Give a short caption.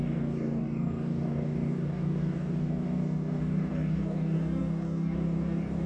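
Polaris RZR side-by-side's engine running at a steady cruise under way.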